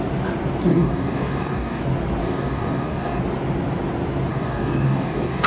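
A person chewing a soft corn-masa gordita with the mouth closed, faint wet mouth sounds over a steady low electrical hum in a small kitchen.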